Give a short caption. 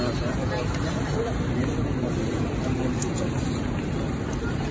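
Steady low rumble of an airliner cabin's background noise during boarding, with indistinct chatter of passengers standing in the aisle.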